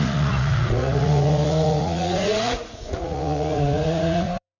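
Rally car engine pulling hard out of a hairpin. Its note dips, then climbs steadily, eases off briefly about three seconds in, and runs steady again before the sound cuts out abruptly near the end.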